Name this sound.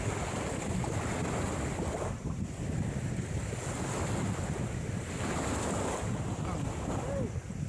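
wind and waves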